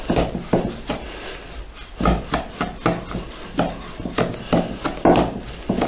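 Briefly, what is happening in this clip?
Wooden spoon creaming butter and sugar by hand in a glass mixing bowl.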